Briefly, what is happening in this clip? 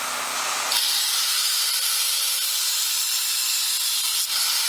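Small electric grinder running steadily against a thermite-welded rail bond, grinding the weld down flush with the rail head.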